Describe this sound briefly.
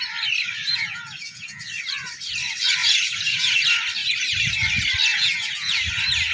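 A dense chorus of many small birds chirping without a break, with a lower call repeated over and over beneath it and a low rumble underneath.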